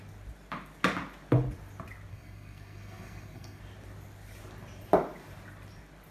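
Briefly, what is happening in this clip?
Sharp knocks of a ball and a wooden cricket bat against a hard tiled floor.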